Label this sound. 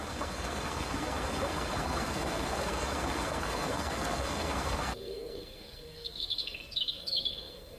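stream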